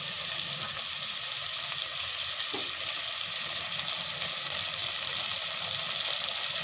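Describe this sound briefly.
Chicken pieces and chopped onions sizzling in hot oil in a pot: a steady frying hiss that grows gradually louder.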